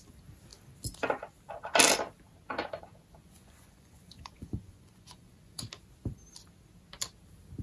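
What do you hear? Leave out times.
Light clicks and knocks of small steel taps and their clear plastic cases being handled on a wooden table.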